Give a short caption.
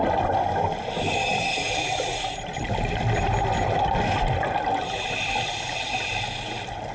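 Scuba diver breathing through a regulator underwater.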